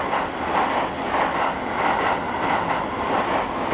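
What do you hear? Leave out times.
A train passing at speed on the adjacent track, heard from inside a stopped train.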